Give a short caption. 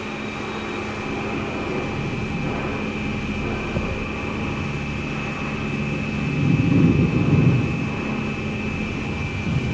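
Machinery running steadily in a car service workshop: a constant high whine and a low hum over even mechanical noise.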